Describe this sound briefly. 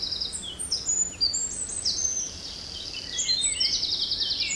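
Outdoor ambience of many small birds chirping and warbling.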